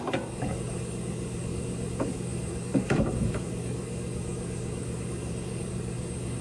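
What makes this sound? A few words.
machine hum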